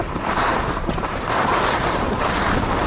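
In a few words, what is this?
skis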